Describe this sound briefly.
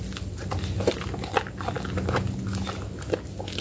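Soaked Medicare White soap lather squelching and popping as it is squeezed and kneaded by hand in a basin of foam, a continuous run of short wet crackles and pops.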